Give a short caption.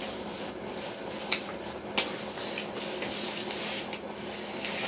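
Soft rustling and shuffling of a baby moving about on a floor mat, clothes and hands rubbing against it.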